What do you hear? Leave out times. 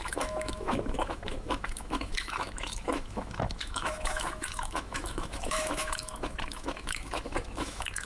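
Close-miked chewing of soft, chewy stewed intestines: a steady run of many small wet mouth clicks.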